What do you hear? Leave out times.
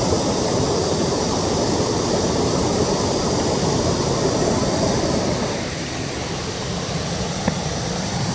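Steady rushing roar of a small waterfall and stream.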